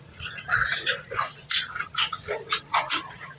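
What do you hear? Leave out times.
Irregular small clicks and taps of fingers working rice on stainless steel plates and bowls, with chewing, as people eat by hand.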